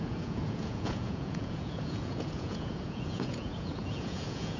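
Camping gear being handled in and out of a bicycle cargo trailer's plastic crate: a few sharp knocks and thuds, the loudest about three and a half seconds in.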